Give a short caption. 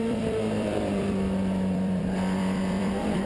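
Vauxhall Nova's 258 bhp naturally aspirated race engine with throttle bodies, heard from inside the cabin at racing revs. Loud throughout, its revs dip and climb again about half a dozen times.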